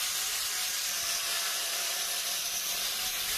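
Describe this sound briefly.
Angle grinder fitted with a fibrous polishing wheel, buffing a stainless steel railing.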